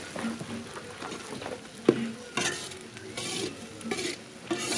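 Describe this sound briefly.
Sliced onions and carrots sizzling as they fry in oil in a metal wok.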